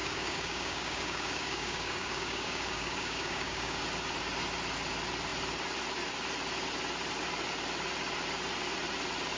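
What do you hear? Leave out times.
Band sawmill running steadily as its blade cuts lengthwise through a large mahogany log, with a steady mechanical hum.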